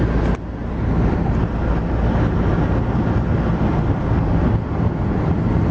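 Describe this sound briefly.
Steady road and engine noise heard from inside a moving car's cabin at motorway speed.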